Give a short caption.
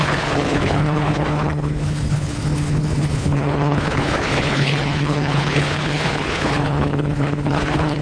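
Brushless motors (LD Power MT4010, 475 KV) spinning 13 x 5.5 inch carbon propellers on a GF 680 multirotor drone in flight, heard from its onboard camera as a steady hum.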